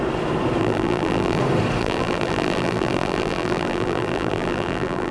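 Car driving along a highway: steady road and engine noise, with a faint high whine that comes in about one and a half seconds in and fades a couple of seconds later.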